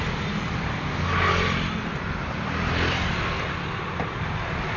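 A car driving in busy town traffic: steady engine and road rumble, swelling briefly about one and a half seconds in.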